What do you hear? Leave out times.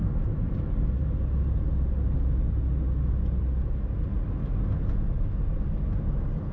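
A 1998 Suzuki Swift driving, heard from inside the cabin: a steady deep engine drone and road rumble, its low hum changing pitch a few times.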